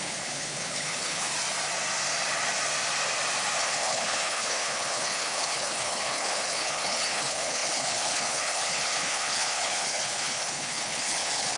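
High-pressure water jet from a pressure washer wand hissing steadily against brick. The hiss cuts off abruptly about eleven and a half seconds in, and a quieter hiss follows.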